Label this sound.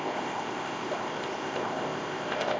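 ratchet wrench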